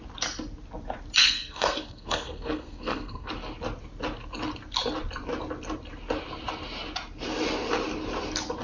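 A pickle spear being bitten and chewed: a sharp crunchy bite about a second in, then wet, crunchy chewing with small mouth clicks.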